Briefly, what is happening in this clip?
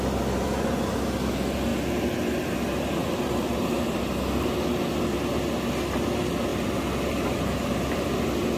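JCB backhoe loader's diesel engine running steadily under working load.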